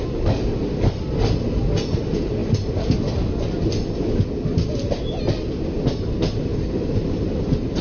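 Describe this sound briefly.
Train running noise heard from a coach doorway: a steady rumble with irregular wheel clicks over rail joints, as two trains pass each other on adjacent tracks.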